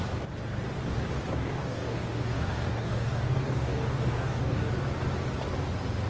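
Low, steady rumble of a Wajer 44 motor yacht's inboard engines cruising slowly, growing a little louder about one and a half seconds in as it comes closer, over a hiss of water wash.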